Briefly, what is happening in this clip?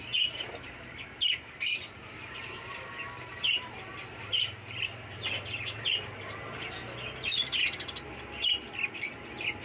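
Hagoromo (frill-back) budgerigars chirping in a cage: a steady run of short, sharp chirps in quick, irregular succession.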